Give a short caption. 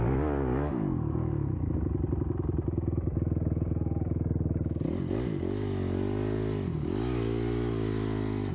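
Dirt bike engine running under a rider.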